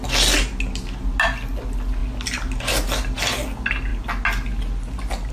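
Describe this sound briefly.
Close-up eating sounds of soft, fatty pork fat being slurped and sucked off a wooden spoon.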